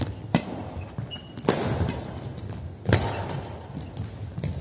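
Badminton racket strings hitting a shuttlecock three times in a rally, sharp cracks about a second apart that echo in a large sports hall. Short high squeaks of court shoes come between the hits.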